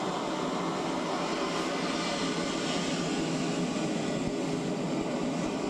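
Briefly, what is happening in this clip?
Steady, even rushing noise with no distinct events, like the constant hiss and rumble of a camcorder's own recording.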